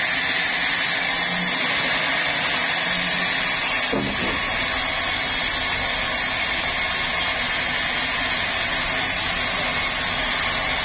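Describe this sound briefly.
Sawmill band saw running steadily as it rips a large red meranti log into planks.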